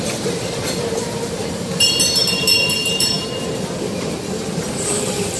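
A children's carousel running with a steady hum under general market noise; about two seconds in, a bell on the ride rings rapidly for about a second and a half.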